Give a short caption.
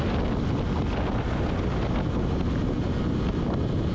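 Motorcycle engine running steadily at cruising speed, with heavy wind noise buffeting the microphone.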